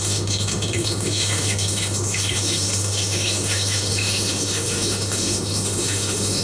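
Cooking oil heating in an aluminium pot on a gas stove for tempering, sizzling with a dense, fine crackle over a steady low hum.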